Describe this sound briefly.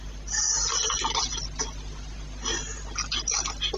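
Cane corso's mouth working with its head down on the bedding: three bursts of quick wet clicking and smacking, like licking.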